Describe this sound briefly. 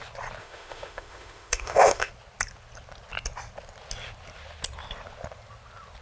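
A person chewing a mouthful of rice and fish masala with soft wet mouth clicks, while fingers mix the rice on a plastic plate.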